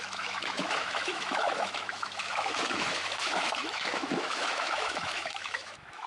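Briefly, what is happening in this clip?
Rainbow trout splashing in a crowded net, water slapping and splattering unevenly as dip nets scoop the fish out.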